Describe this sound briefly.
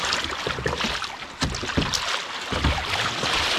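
Sea water lapping and splashing against a plastic sit-on-top kayak's hull, with scattered knocks.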